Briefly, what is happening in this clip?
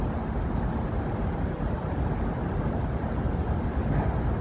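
Steady background rumble at an elevated railway station, with a constant low hum.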